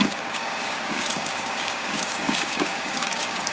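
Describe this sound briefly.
Wet squelching and sticky smacking of hands mixing sliced raw squid in a thick sauce in a stainless steel bowl.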